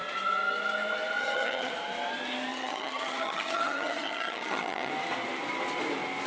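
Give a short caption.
Keio 7000 series electric train heard from inside the car as it accelerates: the traction motor and control whine rises in pitch as several tones climbing in steps, over steady running noise.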